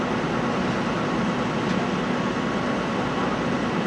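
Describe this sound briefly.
Steady running of idling emergency vehicle engines, with a thin constant whine over the hum.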